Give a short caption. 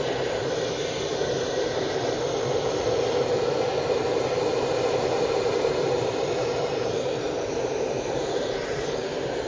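Handheld gas blowtorch burning with a steady, unbroken noise, its flame held on a crucible to melt a borax flux coating into a glaze.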